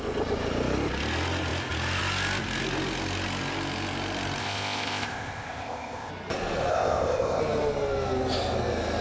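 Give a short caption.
Yamaha Grizzly 700 ATV's single-cylinder four-stroke engine running under way, revving up and easing off.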